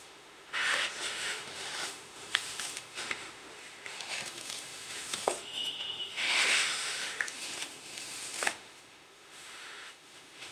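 Hands crumbling and squeezing powdery white cement clumps in a bowl: a soft gritty crunching and rustling with scattered crackles. It swells into louder squeezes about half a second in and again a little past the middle.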